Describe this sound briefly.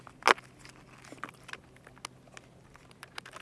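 Small metallic clicks and clinks of an adjustable wrench and hands working the terminal nuts on an ATV starter relay.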